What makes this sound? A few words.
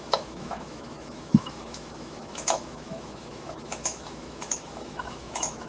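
computer mouse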